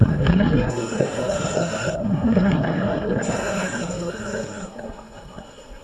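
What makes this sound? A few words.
water bubbles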